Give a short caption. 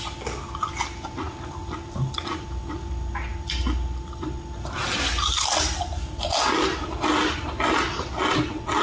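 A person biting into and chewing crisp snack chips close to the microphone: repeated sharp crunches.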